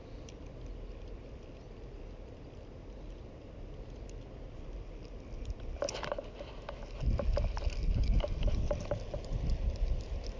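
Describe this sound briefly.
Wind rumbling on a body-worn camera's microphone, with light knocks and rustling of handling.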